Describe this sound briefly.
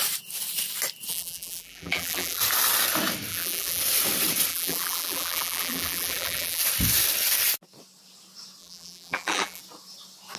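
Steel bowls and a spoon clinking and scraping while raw chicken pieces are mixed by hand.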